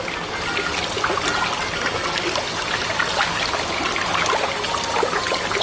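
Water running from a tap and splashing over hands: a steady trickle broken by many small splashes.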